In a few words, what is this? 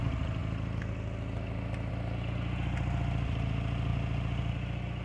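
motorcycle engine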